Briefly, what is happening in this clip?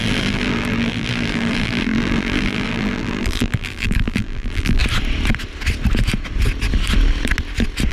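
KTM snow bike's engine revving.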